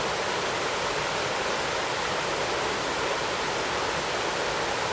得子口溪, Jiaoxi Township - Stream sound
Stream sound
Zoom H2n MS+ XY